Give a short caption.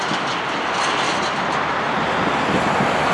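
Jet airliners' engines on landing approach, a continuous loud rumble.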